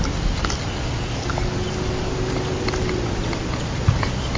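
Hands unhooking a lure from a largemouth bass's mouth: scattered small clicks and rustles of the hooks and fish being handled, over a low rumble.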